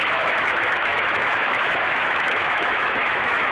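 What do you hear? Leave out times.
Large football crowd in a stadium, a loud, steady roar of thousands of voices with no breaks.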